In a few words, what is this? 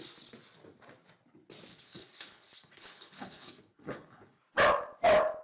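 dog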